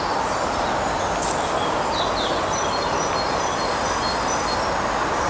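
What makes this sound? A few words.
outdoor ambience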